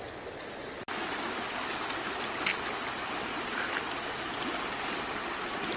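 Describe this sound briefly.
Shallow river water running and burbling over stones, louder and softer from shot to shot.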